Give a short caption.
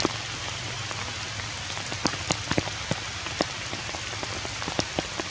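Steady rain falling, an even hiss with frequent sharp, irregular drop impacts.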